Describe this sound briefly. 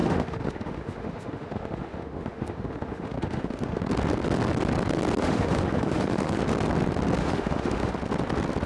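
A snowmobile riding along a snow trail, heard as a dense rushing noise of wind buffeting the microphone over the machine's running.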